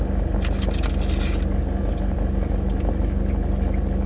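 Car engine idling, a steady low hum heard from inside the cabin. About a second in come crunchy chewing sounds from a bite of a crispy fried hash brown.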